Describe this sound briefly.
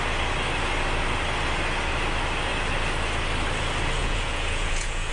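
Paccar MX 410 bhp six-cylinder turbo diesel of a DAF XF105 idling steadily, heard from inside the cab.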